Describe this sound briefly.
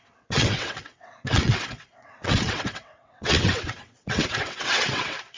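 Trampoline bouncing.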